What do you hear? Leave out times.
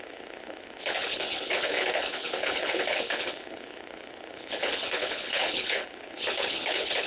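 Lego Technic walking robot dog driven by a small Tomy Aero Spider toy motor: clattering of its plastic gears and legs on the tabletop in bursts that start and stop again and again.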